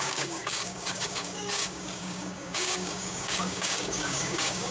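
HP inkjet all-in-one printer printing a page and feeding the sheet out: a series of short, sharp mechanical sweeps over a steady low hum.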